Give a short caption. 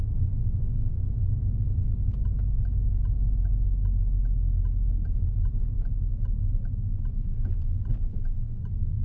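Steady low road and engine rumble inside a moving car's cabin.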